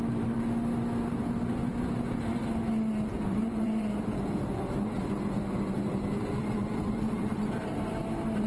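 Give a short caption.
Rally car engine heard from inside the cockpit, running hard at steady high revs.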